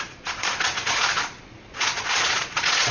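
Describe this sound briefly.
GAN 354 M magnetic speedcube being turned at speed in a solve.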